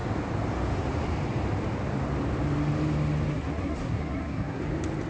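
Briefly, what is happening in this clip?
Steady low rumble of road traffic.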